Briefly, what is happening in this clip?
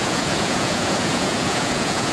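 Turbulent water surging out of a dam outlet into a canal, a steady loud rushing and churning of white water.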